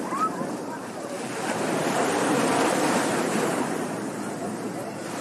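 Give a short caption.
Ocean surf washing onto a beach.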